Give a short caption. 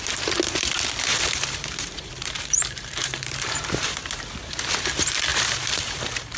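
Leaves and brush rustling and crackling as small branches are cut with loppers.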